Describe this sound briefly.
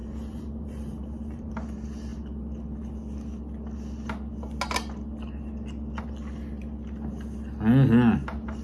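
A man quietly chewing meat, with faint clicks of a fork and knife, over a steady low hum in the room.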